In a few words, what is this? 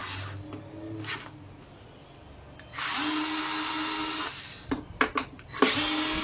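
electric screwdriver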